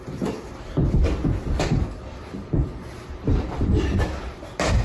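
A basketball dribbled on a carpeted floor, with feet shuffling, a series of dull, irregular thumps about every half second to second, and a sharper knock near the end.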